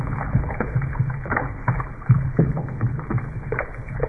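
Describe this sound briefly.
Thick liquid pouring from a plastic jug into a stainless steel bowl, with irregular glugs and splashes throughout.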